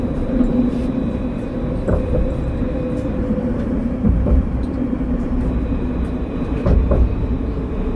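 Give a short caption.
Tram on Paris line T3a running along its track.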